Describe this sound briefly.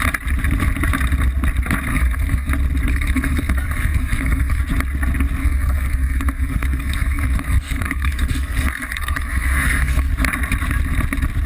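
Wind buffeting the microphone of a camera mounted on a Liteville 301 mountain bike descending a rough dirt singletrack at speed, over a constant rattle and clatter of the bike and its tyres on the uneven ground.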